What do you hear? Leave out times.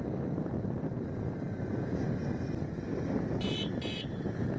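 Motorcycle riding along with wind rushing over the microphone: a loud, steady rumbling noise.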